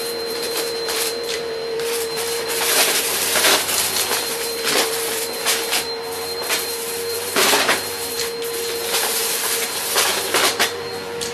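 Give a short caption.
Shark upright vacuum cleaner running over carpet, its motor holding a steady tone, with scattered clicks and crackles as small debris is sucked up.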